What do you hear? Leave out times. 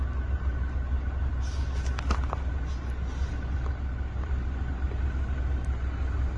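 Police car siren giving short signals.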